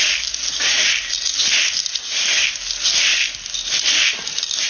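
A hand stirring dry pigeon feed (corn, peas and small seeds) in a plastic bucket. The grains rustle and swish in a steady rhythm of about three strokes every two seconds.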